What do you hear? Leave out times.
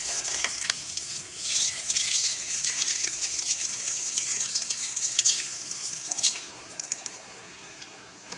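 Kitchen faucet running into a sink.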